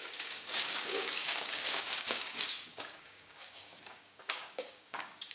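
Clear plastic bag crinkling and rustling as papers are pulled out of it, for about three seconds, then quieter paper handling with a few light clicks.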